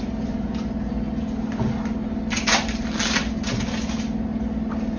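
Plastic wrappers of individually wrapped cheese slices crinkling as they are peeled off, with a cluster of crackles about halfway through.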